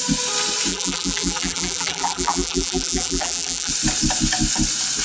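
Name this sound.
frying food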